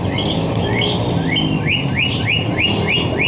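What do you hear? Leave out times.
Small songbirds singing.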